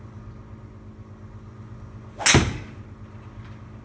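A golf club swung through and striking a teed ball about two and a half seconds in: a quick swish ending in one sharp crack, with the ball hitting the simulator's impact screen a split second later. A steady low hum of the indoor bay runs underneath.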